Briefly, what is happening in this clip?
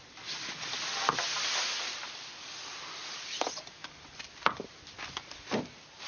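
Large fabric shade sail rustling and swishing as it is pulled out and lifted, in three longer bursts, with scattered light knocks and clicks in between.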